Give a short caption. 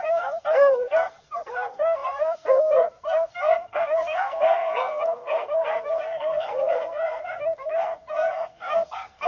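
A pack of beagles bays in chorus while running a rabbit's scent trail: many short, repeated calls overlapping one another.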